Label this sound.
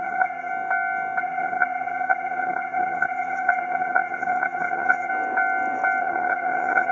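freight train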